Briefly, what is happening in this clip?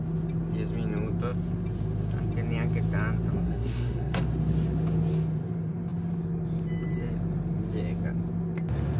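Truck engine running steadily, heard from inside the cab while driving.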